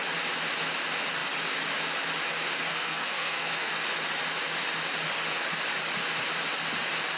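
Steady background hiss from the recording's noise floor, with a faint low steady hum under it. A short click comes near the end.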